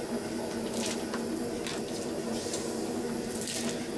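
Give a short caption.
Hot blacksmith's tongs being quenched in a bucket of water.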